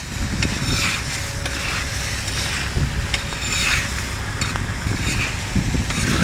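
Footsteps crunching on snowy, sawdust-covered stairs, about one a second, over a steady low rumble of wind on the microphone and an approaching DR1 diesel train.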